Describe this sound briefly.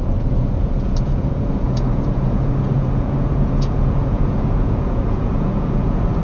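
Car driving, heard from inside the cabin: a steady engine hum with tyre noise on a slushy road.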